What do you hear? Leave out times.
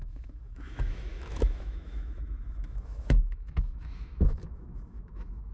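Scattered clicks and knocks of hands working the fittings inside a 2005 Renault Megane II's cabin, over a low steady hum.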